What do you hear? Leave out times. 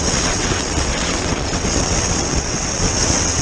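Steady rush of wind over a helmet camera's microphone while kite-skiing, mixed with a high, continuous hiss of skis sliding over hard, wind-crusted snow.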